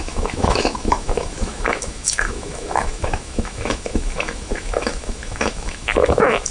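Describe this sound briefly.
Close-miked eating of pastry desserts: a continuous run of biting, small crunches and chewing clicks.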